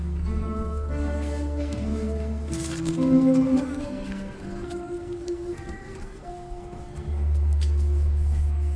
Camp Exodus - Balz is playing the tapes at the Camp Exodus
camp exodus is a performative architecture, a temporary laboratory, an informative space station in the format of a garden plot.
orientated on the modular architectures and "flying buildings", the camp exodus compasses five stations in which information can be gathered, researched, reflected on and reproduced in an individual way. the camp archive thus serves as a source for utopian ideas, alternative living concepts, visions and dreams.
Balz Isler (Tapemusician) was invited to experiment with Gordon Müllenbach (Writer).
Berlin, Germany, 15 August, 15:15